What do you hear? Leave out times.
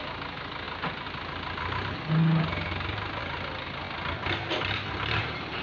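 Tractor engine running under a hydraulic crane grabber loading oil palm fruit bunches.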